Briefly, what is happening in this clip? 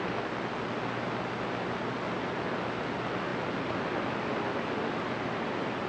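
Steady hiss of static from a CB radio's speaker, the receiver open with no station coming in.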